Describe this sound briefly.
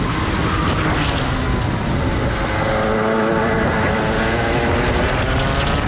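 Rotax kart engine at racing speed, heard onboard: its pitch climbs, holds and drops several times over the lap, rising along the straights and falling into the corners. Wind rushes over the microphone.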